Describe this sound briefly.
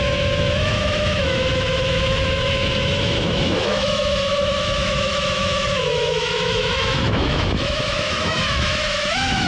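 Onboard raw audio of a 5-inch FPV quadcopter's 2207 brushless motors and propellers: a loud whine that keeps rising and falling in pitch as the throttle changes, with wind rush over the camera.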